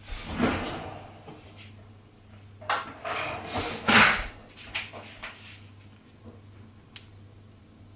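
Kitchen drawer being pulled open and pushed shut, with several knocks and rattles, the loudest about four seconds in, over a low steady hum.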